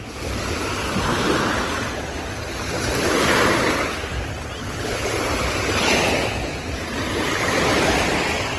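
Small lake waves breaking and washing up on a sandy, pebbly beach, each swell of surf rising and falling about every two seconds.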